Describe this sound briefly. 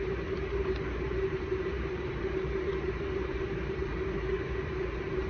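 A steady mechanical hum with one constant mid-pitched tone and a low rumble under it, unchanging throughout.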